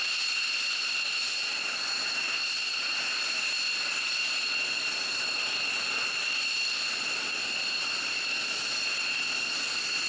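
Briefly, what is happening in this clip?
F-15J fighter's twin F100 turbofan engines running steadily at ground idle: a loud, unchanging high whine over a jet rush.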